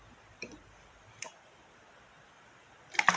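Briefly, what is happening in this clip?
Plastic trigger spray bottle of water being handled: a few faint clicks.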